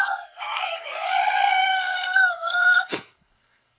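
A child's high-pitched voice crying out: a short cry, then a long held wailing cry of about two and a half seconds, ended about three seconds in by a knock as a plush toy bumps the camera.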